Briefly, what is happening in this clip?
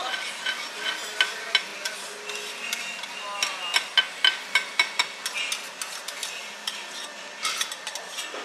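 Metal spatulas clacking and scraping on a hot iron griddle in quick, irregular strokes as food is chopped and turned, with a steady sizzle underneath.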